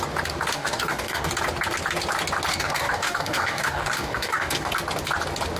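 Cabin noise of a Boeing 747-8I rolling along the runway after landing, spoilers up: a steady low drone from the engines under a dense run of sharp clicks and rattles.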